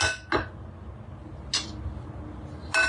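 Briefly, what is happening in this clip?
Kitchen utensils handled against dishes and a steel cooking bowl: a string of separate clinks and knocks, a few ringing briefly, with a short scrape and some wooden-spoon stirring. A faint steady hum runs underneath.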